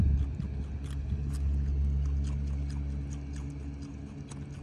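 Alpine marmot chewing a carrot held in its paws, with irregular crisp crunches, over a steady low hum. The sound fades out near the end.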